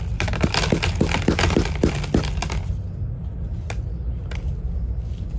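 A quick run of about eight hard plastic clicks and knocks over the first two and a half seconds, then two faint clicks. This is a black plastic cactus pot being handled and knocked to free the plant for unpotting.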